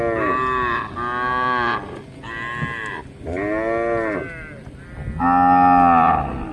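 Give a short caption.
Cattle mooing, one call after another, about sixteen calls each rising and falling in pitch, some short and some drawn out.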